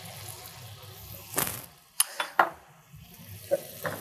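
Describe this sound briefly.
White wine poured into a hot frying pan of pan fat and sauce on a gas burner, sizzling lightly, with several sharp clinks of a metal utensil against the pan.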